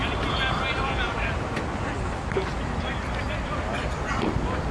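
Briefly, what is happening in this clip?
Football practice field sounds: distant voices calling out across the field.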